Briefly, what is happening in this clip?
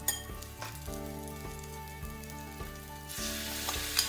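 Garlic and spring onions sizzle in oil in a nonstick frying pan while a metal spatula scrapes and taps against the pan.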